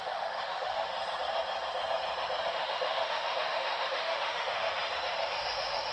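Model freight cars rolling along the track: a steady rolling noise of the wheels on the rails.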